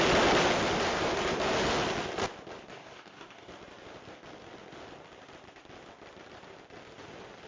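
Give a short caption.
A string of firecrackers going off in a rapid, very loud barrage of bangs that starts all at once.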